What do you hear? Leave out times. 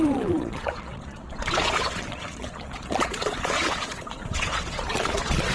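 Shallow water splashing and sloshing in a few irregular bursts.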